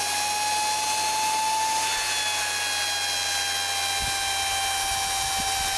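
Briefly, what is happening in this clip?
Vacuum cleaner motor converted into a siren, its slotted shroud chopping the impeller's air, giving a loud siren wail. The pitch follows the motor speed set on a variac.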